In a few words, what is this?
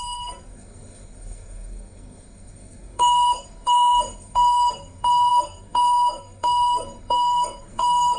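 electrosurgical unit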